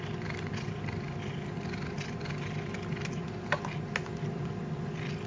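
Cat chewing and gnawing on a bourbon biscuit held in a hand: soft crunching ticks, with two sharper clicks a little after the middle, over a low steady purr.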